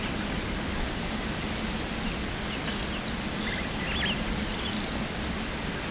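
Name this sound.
bird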